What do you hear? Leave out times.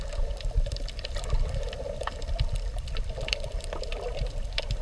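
Underwater sound of a reef heard through a submerged camera: a steady, muffled watery rush with scattered faint clicks.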